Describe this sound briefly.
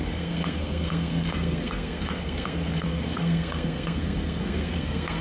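A large kitchen knife chopping an onion on a wooden cutting board.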